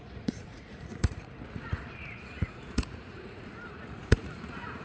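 Scattered sharp clicks at a computer desk, about six in five seconds and irregularly spaced, over low room noise with faint high chirps.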